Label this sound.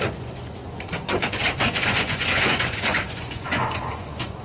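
rain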